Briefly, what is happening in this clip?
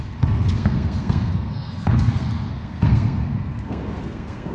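Basketball dribbled on a concrete floor.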